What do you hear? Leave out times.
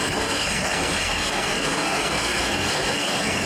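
A piece of aerated concrete block rubbed over a plastered wall, a steady gritty scraping as it abrades and levels the plaster.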